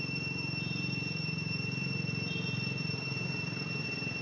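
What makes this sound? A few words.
insect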